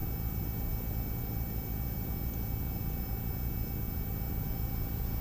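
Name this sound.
electrical hum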